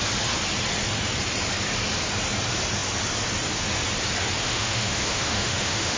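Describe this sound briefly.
CNC profile cutting machine's torch cutting steel plate, a loud steady hiss with a faint low hum beneath.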